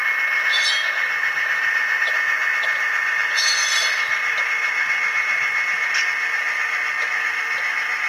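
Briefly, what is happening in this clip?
Soundtraxx Tsunami Soundcar decoder in an HO-scale covered hopper, playing rolling-wheel noise through its small speaker as the model train runs.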